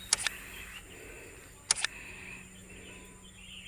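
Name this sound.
outdoor ambience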